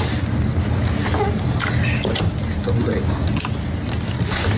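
A large cardboard box being opened by hand: its flaps are pushed back and handled, giving several sharp cardboard rustles and knocks over a steady low rumble.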